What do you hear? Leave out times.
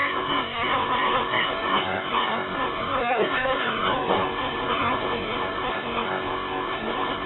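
A flock of seabirds calling: many short honking calls overlapping one another throughout, faint over a steady background hiss.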